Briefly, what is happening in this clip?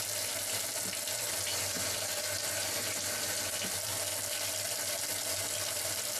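Bathroom tap running steadily into the sink, an even rushing hiss throughout.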